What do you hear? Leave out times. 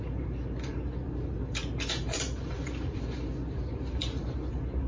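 A few short crisp crackles as a baked-cheese taco shell is broken apart by hand.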